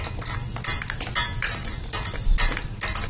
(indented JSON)
{
  "title": "Aincourt, France - Abandoned sanatorium",
  "date": "2018-05-27 12:00:00",
  "description": "Sound of the drops inside an abandoned sanatorium. Because of vandalism, everything is broken. Drops fall on a metal plate.",
  "latitude": "49.08",
  "longitude": "1.76",
  "altitude": "190",
  "timezone": "Europe/Paris"
}